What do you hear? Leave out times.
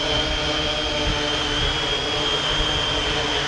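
3DR IRIS quadcopter's electric motors and propellers whining steadily as it descends and autolands, a landing triggered by its drained battery.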